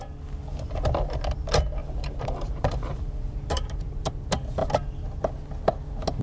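Phillips screwdriver turning out a screw from the armrest's metal hinge bracket: a run of small irregular metallic clicks and scrapes. Underneath is a steady low hum that grows louder about half a second in.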